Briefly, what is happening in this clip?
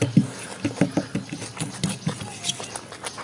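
Close-up eating sounds: a person chewing a mouthful of rice with wet, rhythmic mouth sounds, and small clicks and taps as fingers press and gather rice on a plate.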